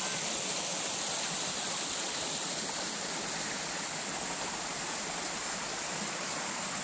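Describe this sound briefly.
Mountain valley stream flowing, a steady, even sound of running water.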